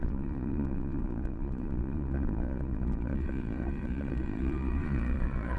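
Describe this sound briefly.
Wind buffeting and road rumble on a handlebar-mounted bike camera while riding, a dense low rush throughout.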